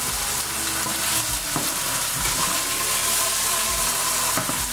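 Beef sizzling steadily in a frying pan over fairly high heat, stirred with a wooden spoon, with a few light knocks of the spoon against the pan.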